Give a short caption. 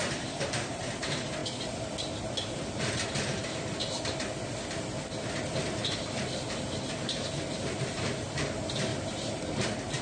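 A metal spatula scraping and clacking against a wok while onions are stir-fried, over the steady noise of a gas wok burner running full and the frying sizzle.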